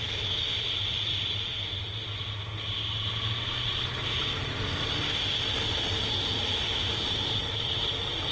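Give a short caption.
Honda Nighthawk 750's air-cooled inline-four running under way, with heavy wind rush over the microphone.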